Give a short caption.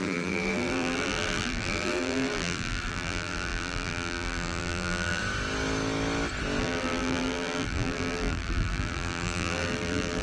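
Husaberg FS650 supermoto's single-cylinder four-stroke engine under way, its note climbing repeatedly as it is revved through the gears and dropping back between pulls.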